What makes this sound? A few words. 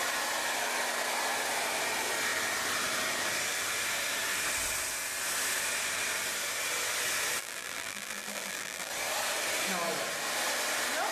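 hair dryer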